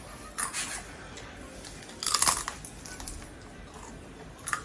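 Crisp homemade sweet potato chips crunching as they are eaten and broken apart: a few separate crackly crunches, the loudest about two and a half seconds in.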